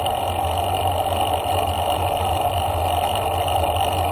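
Steady rushing noise of a bicycle ride at about 9 mph: wind on the microphone and tyres rolling on asphalt, with no distinct knocks or clicks.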